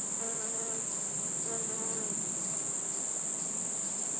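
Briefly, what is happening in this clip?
A steady, unbroken, high-pitched trilling of late-summer singing insects, crickets or their kin. Underneath it, a low, uneven hum of bumblebee wings rises and falls as the bees work the flowers close by.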